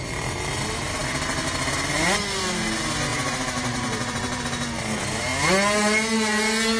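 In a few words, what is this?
motorcycle engine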